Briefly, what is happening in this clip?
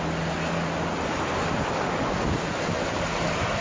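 Choppy sea and breaking surf with steady wind buffeting the microphone.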